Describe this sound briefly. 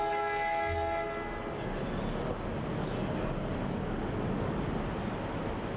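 Steady running noise of the ferry as it comes in to the wharf.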